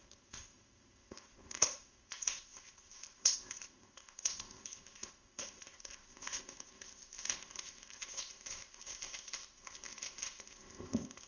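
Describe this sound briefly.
Clear plastic shrink wrap crinkling and tearing as it is peeled and crumpled off a small cardboard box, in a dense run of sharp crackles.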